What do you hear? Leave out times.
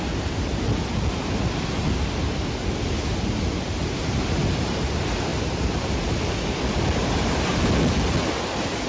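Rough sea surf: heavy waves breaking and churning into foam in a loud, continuous rushing noise.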